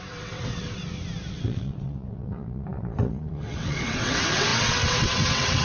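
Corded electric drill boring a hole through the side of a metal ammunition canister. It is quiet at first, then the drill runs steadily under load from about four seconds in.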